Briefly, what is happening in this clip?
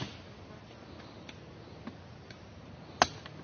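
Machete chopping into a wooden branch lying on the ground.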